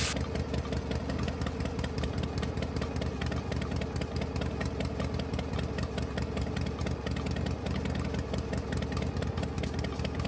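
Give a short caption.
Small model engine running steadily with a fast, even beat, driving a miniature water pump by its belt.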